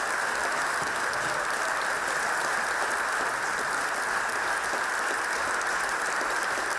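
Large audience applauding: loud, dense, steady clapping.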